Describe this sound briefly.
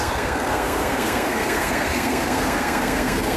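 Steady road traffic.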